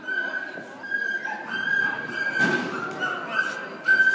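A dog giving a run of high-pitched, drawn-out yelps, about two a second, typical of an excited dog at an agility run. A brief dull thump comes about two and a half seconds in.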